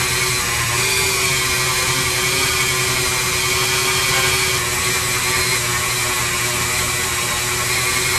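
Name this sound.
rotary tool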